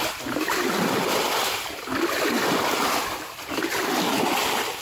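Water being bailed out of a shallow muddy pond with a basin: a splash about once a second as each scoop is flung out.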